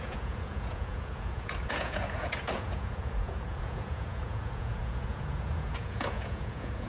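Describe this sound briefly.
Skateboard rolling on skatepark concrete, its wheels giving a steady low rumble, broken by many sharp clacks of the board striking the ground.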